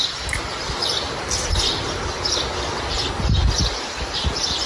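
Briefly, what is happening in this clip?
Small birds chirping, short calls repeated again and again, over a faint low rumble.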